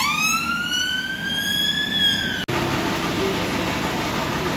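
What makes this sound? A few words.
siren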